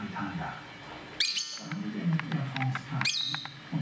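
Lovebird calling: two sharp, loud calls about a second and a half apart, with a few short, softer chirps between them, over a low background murmur.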